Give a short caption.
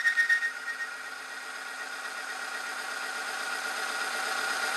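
Oil film friction testing machine running under load: its metal test sample squeals against the spinning roller.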